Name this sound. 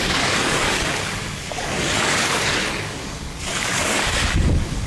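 waves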